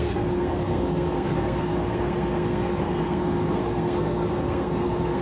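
Sandblaster blasting a motorcycle wheel: a loud, steady hiss of air and grit with a constant hum underneath.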